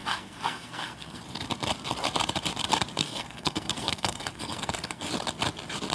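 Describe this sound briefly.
Green abrasive scouring pad on a scrub sponge being rubbed and squeezed by hand, giving crunchy, scratchy rasps.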